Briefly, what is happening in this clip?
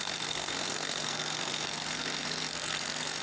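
Heavy electric hammer drill with a long bit boring down into a 12-inch concrete dock pile, its motor running steadily with a high whine.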